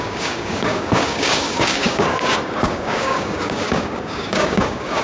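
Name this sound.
knocks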